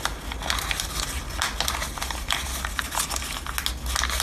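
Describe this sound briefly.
Paper from a KFC french fries bag being folded and creased by hand.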